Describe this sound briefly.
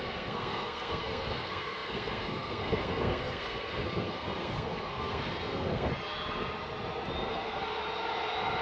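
Airbus A320-232's twin IAE V2500 turbofan engines running at low taxi thrust as the airliner taxis and turns.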